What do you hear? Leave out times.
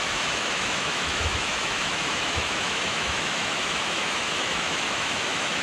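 Waterfall cascading over rocks: a steady, loud rush of falling water.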